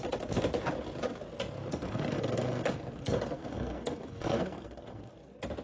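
Two Beyblade X spinning tops, Sphinx Cowl 560 Orb and Phoenix Wing, battling in a plastic stadium: a steady whirring with many sharp clicks as they collide, dying down near the end.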